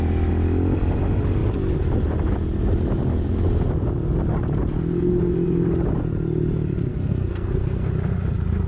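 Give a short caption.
Pit bike engine running under way, its note rising and easing off repeatedly as the throttle is opened and closed.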